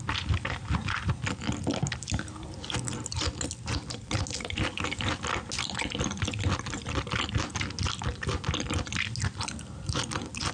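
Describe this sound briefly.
Close-up chewing of raw yellowtail sashimi: soft mouth smacks and small clicks that come in irregular runs.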